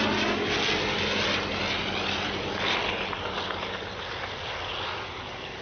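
Rotary engine of a World War I Fokker fighter running steadily in flight, the propeller drone fading as the plane draws away.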